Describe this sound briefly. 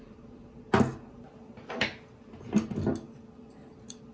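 Handling noise on a wooden tabletop as objects are picked up and set down.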